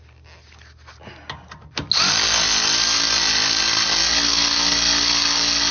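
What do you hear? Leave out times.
A hand ratchet clicking in short spells as it breaks loose and turns out a 7 mm Allen brake caliper guide bolt.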